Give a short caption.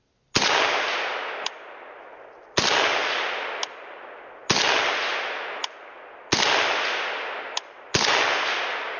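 Ten single suppressed shots from a Zastava PAP M92 AK pistol in 7.62×39 fitted with a 30-calibre suppressor.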